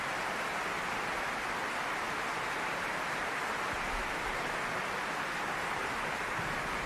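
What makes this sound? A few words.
audience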